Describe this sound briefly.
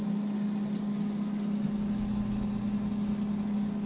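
Boat's air conditioning unit running with a steady, even hum.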